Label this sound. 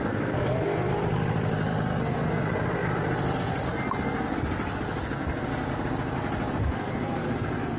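generator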